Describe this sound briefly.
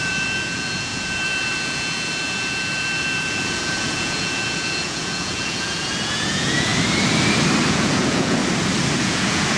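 Jet airliner engines heard from inside the cabin.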